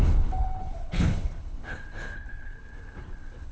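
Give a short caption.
Compressed-air hiss with knocks from a Hankyu 8000 series commuter train car as its doors close before departure.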